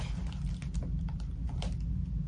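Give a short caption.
A few scattered small clicks and taps from handling and applying a lip liner pencil.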